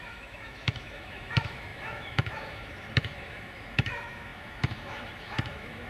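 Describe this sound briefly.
Footsteps at a steady walking pace.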